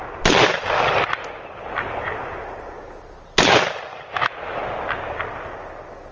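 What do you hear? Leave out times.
Harrington & Richardson M1 Garand rifle in .30-06 firing four shots.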